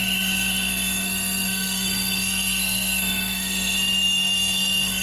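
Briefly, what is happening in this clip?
A CNC machine's circular saw blade cutting lengthwise through a thick Japanese cedar slab: a high sawing whine over a steady motor hum.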